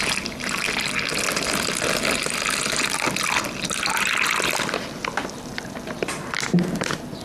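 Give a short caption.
Water poured into a plastic MRE hot beverage bag onto instant coffee, creamer and sweetener powder.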